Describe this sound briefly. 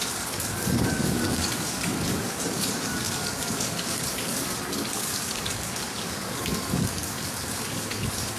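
Steady rain falling in a severe thunderstorm.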